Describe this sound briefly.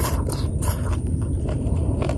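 Close-up eating sounds: chewing, biting and lip smacks as a person eats meat off small bird bones with rice, with many small clicks and scrapes from fingers picking at the food.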